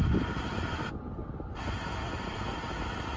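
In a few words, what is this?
radio static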